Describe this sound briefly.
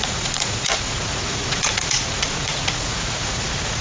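Downy woodpecker pecking at suet in a wooden suet sandwich feeder.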